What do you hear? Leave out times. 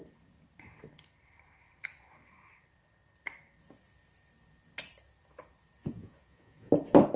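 Someone biting and chewing chunks of dry brown clay: sharp crunches and crackles as the clay breaks between the teeth.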